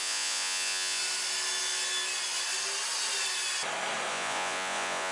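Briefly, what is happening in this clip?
Woodworking power saws cutting wood.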